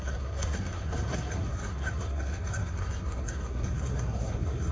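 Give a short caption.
Side-by-side UTV driving along a rough trail, its engine running steadily, with frequent short rattles and knocks from the vehicle over the uneven ground.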